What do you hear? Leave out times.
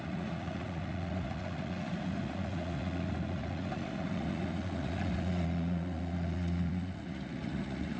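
Kubota combine harvester's diesel engine running steadily at constant speed.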